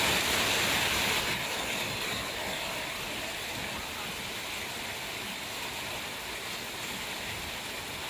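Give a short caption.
Heavy rain falling on floodwater, a steady hiss.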